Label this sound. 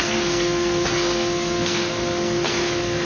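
hammer on glass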